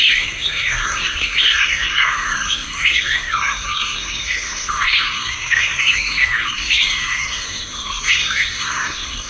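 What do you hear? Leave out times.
Many small birds chirping, a dense chorus of quick short calls that goes on steadily throughout, with a faint steady high hum beneath.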